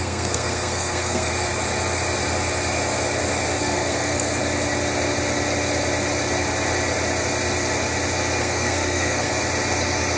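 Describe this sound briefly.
Hydraulic metal-cutting band saw switched on and running steadily.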